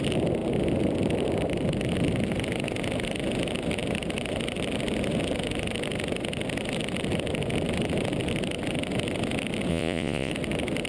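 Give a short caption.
Wind rushing over a GoPro's microphone during a parachute canopy descent.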